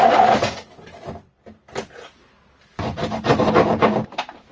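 Cordless drill with a hole saw cutting through a timber panel, its motor whining steadily, stopping under a second in. Scattered knocks follow, then a run of rasping scrapes and knocks about three seconds in.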